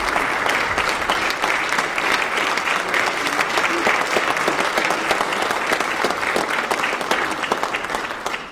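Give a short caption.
Audience applauding at the close of a talk.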